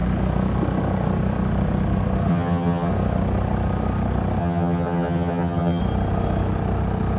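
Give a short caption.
An engine running steadily at constant speed, a low hum whose pitch does not change.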